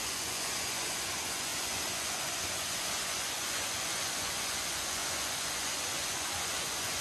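A waterfall plunging into its rock pool, heard as a steady, even rush of falling water.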